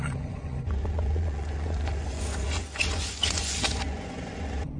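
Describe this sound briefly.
Car engine idling with a steady low hum as a tyre rolls slowly over small objects and crushes them.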